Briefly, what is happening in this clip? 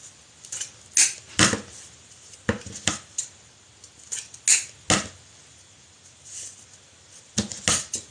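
Scissors snipping through fabric ribbon.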